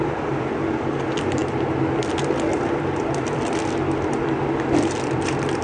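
Clear cellophane lollipop wrapper crinkling in the hand, with irregular crackles starting about a second in, over a steady low hum.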